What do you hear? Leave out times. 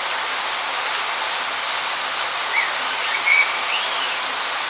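Steady rain falling, an even hiss.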